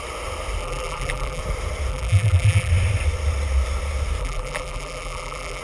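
Skateboard rolling fast on asphalt with wind buffeting the action-camera microphone: a steady low rumble that swells about halfway through, with a few faint sharp ticks.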